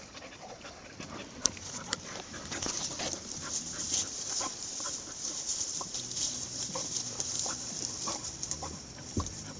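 Bull terriers panting as they move and nose through wet grass and reeds, with two sharp clicks about one and a half seconds in.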